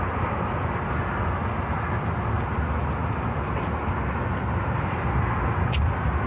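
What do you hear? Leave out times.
Car rolling along at light throttle.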